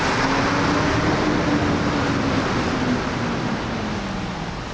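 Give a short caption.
Street traffic.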